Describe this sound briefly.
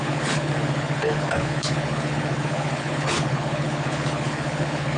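A few short, sharp metal clunks from a wood lathe's tool rest being set against a mounted log.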